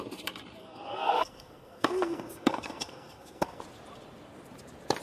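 Tennis rally: racket strings hitting the ball in sharp pops, several strikes a second or so apart, over a background of arena hum.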